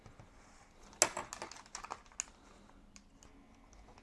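Scattered light clicks and taps from handling a block of tofu and its plastic package on a counter, with one sharper tap about a second in.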